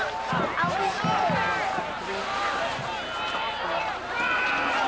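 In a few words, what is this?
crowd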